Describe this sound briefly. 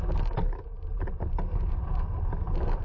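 Mountain bike riding over gravel and dirt: tyres crunching and the bike rattling and clicking.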